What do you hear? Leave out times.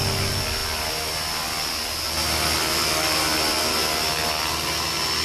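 JR Forza 450 radio-controlled helicopter hovering: a steady high whine from its motor and spinning rotors.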